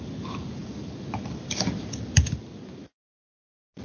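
Computer keyboard keystrokes and clicks: a handful of light taps, the loudest with a dull thud about two and a half seconds in. The audio then cuts out completely for about a second.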